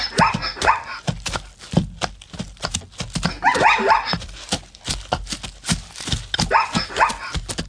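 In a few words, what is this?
animal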